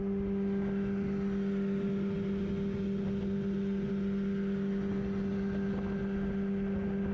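Small outboard motor running at a steady speed and pitch, driving an aluminium boat along the river, with water rushing past the hull.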